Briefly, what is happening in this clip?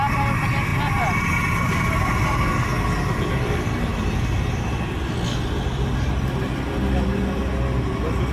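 Busy roadside street ambience: a steady traffic rumble with indistinct voices of people around a food stall.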